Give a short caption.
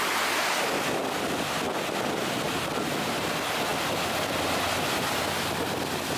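Ocean surf breaking and washing in over a flat rock shelf at the water's edge: a steady rush of churning, foaming water.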